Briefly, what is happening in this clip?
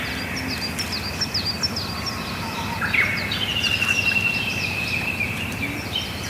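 Several wild birds singing at once: a fast run of high chirps goes on throughout.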